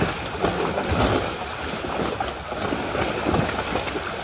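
Water sloshing and splashing in many small, irregular splashes.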